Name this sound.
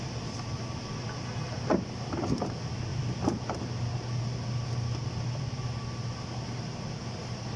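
handling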